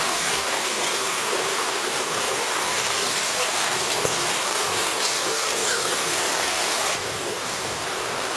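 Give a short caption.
Heavy rain pouring down in a steady, dense hiss.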